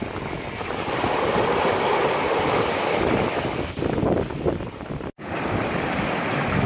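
Small surf breaking and washing up over shallow water onto a sandy beach, with wind buffeting the microphone. The sound drops out for an instant about five seconds in.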